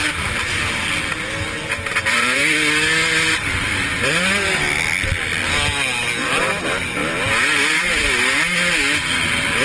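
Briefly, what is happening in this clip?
KTM 250SX two-stroke motocross engine ridden hard, its pitch rising and falling again and again as the rider opens and closes the throttle and shifts.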